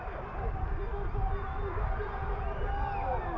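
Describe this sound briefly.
Trackside sound of people's voices calling and talking over a steady low wind rumble on the microphone.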